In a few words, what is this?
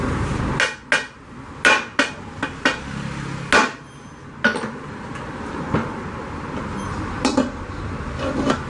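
hammer on pot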